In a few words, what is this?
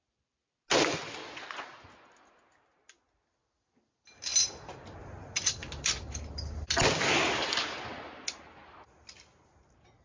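rifle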